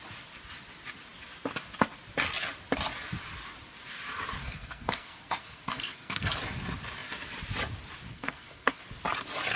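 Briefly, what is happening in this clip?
Irregular scraping and knocking, short uneven strokes with sharp clicks among them, as of hands-on work with tools or materials.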